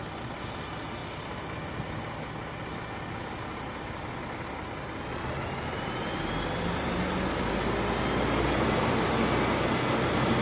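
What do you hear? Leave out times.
Boom truck's engine running steadily.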